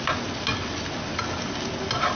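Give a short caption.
Bitter melon and egg sizzling steadily in a frying pan while a metal spoon stirs them, with irregular clinks and scrapes of the spoon against the pan.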